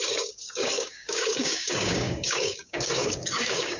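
Cow's milk squirting from the teats into a steel bucket during hand milking: about six hissing spurts into the milk already in the pail, one after another with short gaps, as the hands squeeze in turn.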